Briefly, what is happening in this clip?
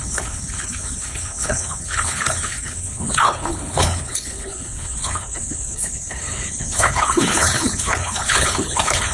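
Soapy water sloshing and splashing in a washbasin as hands scrub a baby macaque.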